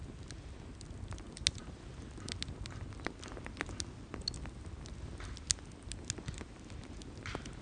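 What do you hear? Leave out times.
Campfire crackling: irregular sharp pops and snaps over a low, steady rumble.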